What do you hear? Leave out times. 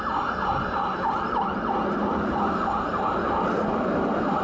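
A Jerusalem light rail tram approaches and passes close by.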